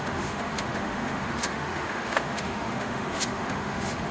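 Steady background noise of car traffic on the highway, with a few faint clicks scattered through it.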